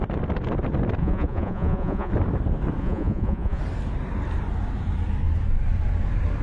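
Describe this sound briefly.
Wind buffeting a phone's microphone held out of a moving car's window, over the car's road noise.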